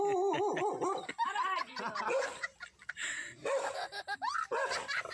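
Dogs barking in a fast run of short barks, easing off about halfway through and starting again near the end.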